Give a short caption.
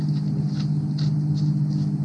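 Hand tools and metal parts being handled on a steel workbench: scattered light clicks and scrapes.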